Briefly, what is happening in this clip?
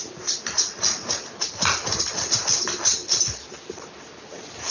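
A cat rolling and pawing on a soft fabric-covered sofa: faint rustling and light scratchy taps.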